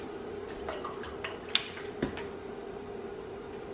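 Light handling clicks and knocks in a kitchen, two sharper ones near the middle, over a steady hum.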